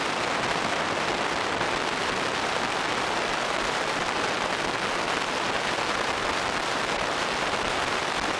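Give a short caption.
Steady rushing noise of an Ivatt steam locomotive running at speed, picked up with the microphone held out of the window in the slipstream, so wind noise on the microphone dominates and no separate exhaust beats stand out.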